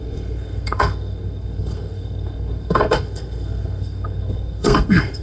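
A few light metal clinks and knocks from handling a KitchenAid stand mixer's flat beater and stainless steel bowl, with the loudest knock about four and a half seconds in.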